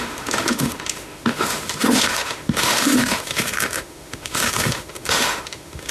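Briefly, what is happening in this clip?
Parchment paper crinkling and rustling in irregular crackly bursts as it is handled on a tabletop.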